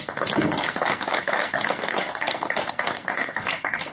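A small group of people applauding with dense, irregular hand claps.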